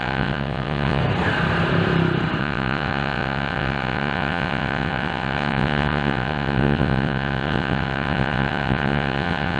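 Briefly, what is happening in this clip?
A small motorcycle engine running steadily while riding, with wind and road rumble.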